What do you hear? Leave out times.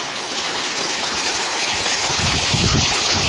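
A small stream rushing steadily over stones in its channel, an even wash of water noise.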